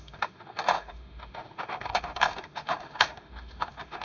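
Small plastic action-figure face sculpts and parts clicking and tapping as they are handled and swapped by hand. The light, irregular clicks come a few a second, with a sharper click a little after three seconds in.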